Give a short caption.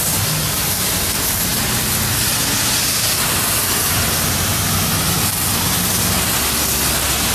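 Self-serve car wash pressure wand spraying spot-free rinse water onto a car's wheels and side panels: a steady hiss of spray, with a low hum underneath.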